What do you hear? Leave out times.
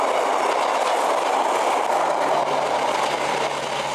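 Vietnam Railways D19E diesel-electric locomotive passing close by, its low engine hum giving way to a steady rush of passenger-coach wheels on the rails.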